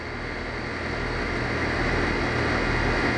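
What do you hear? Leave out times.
Trane XL13i central air outdoor unit running.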